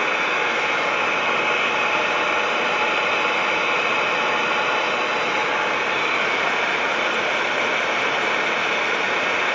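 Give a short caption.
Rear-loader garbage truck's engine running steadily at idle, an even, unbroken noise with no change in pitch or level.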